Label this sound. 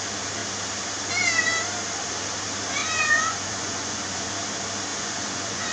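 cat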